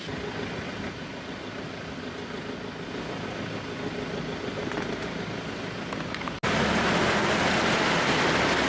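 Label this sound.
helicopter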